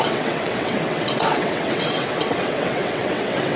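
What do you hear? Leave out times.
A metal spoon scraping and clinking against a metal cooking pot and a steel platter as fried eggs are lifted out of the oil and set down, in scattered sharp clicks. A steady rushing noise runs underneath.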